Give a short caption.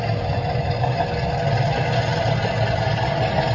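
Model Amtrak P42 diesel locomotive and passenger cars running along the layout's track.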